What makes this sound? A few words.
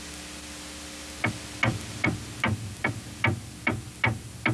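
clock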